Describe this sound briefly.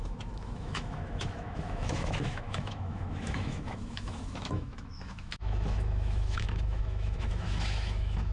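Van doors and parcels being handled: a run of knocks and clicks over a low rumble of wind on the camera microphone.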